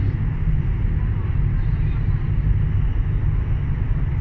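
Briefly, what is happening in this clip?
Cabin noise inside a Siemens Modular Metro train running through a tunnel: a loud, steady rumble of wheels and running gear.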